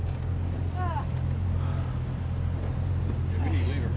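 Yamaha FSH 190 boat's engine running steadily at idle as a low, even hum.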